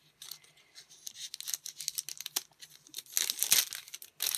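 Plastic wrapping around a diamond-painting canvas rustling and crinkling as it is handled, in irregular scratchy bursts that get loudest about three and a half seconds in.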